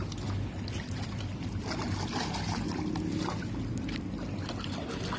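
Water splashing and dripping in scattered small splashes, over a low steady hum.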